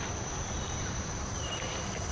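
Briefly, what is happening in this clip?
A steady, high-pitched drone of insects in the forest, with scattered clicks and snaps and a few faint, brief chirps.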